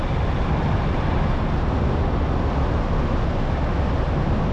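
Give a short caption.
Car driving along a paved road: a steady, deep rumble of tyre and road noise mixed with wind.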